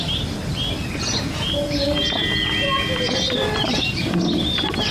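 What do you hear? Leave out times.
Small birds chirping, many short high calls overlapping one another.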